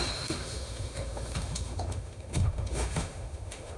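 A few faint clicks and light knocks of hands working blue PEX pipe into a brass SharkBite push-fit fitting.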